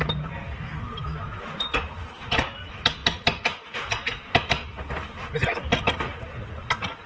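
A run of sharp, irregular metal clicks and knocks from hand tools, several in quick succession from about three seconds in.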